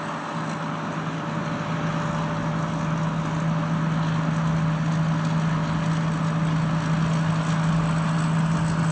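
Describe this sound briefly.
Rice combine harvester running steadily.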